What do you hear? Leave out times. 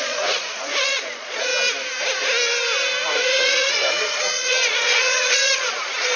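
Several radio-controlled racing cars lapping the track, their small high-revving engines whining and overlapping, each rising and falling in pitch as it accelerates and brakes through the corners.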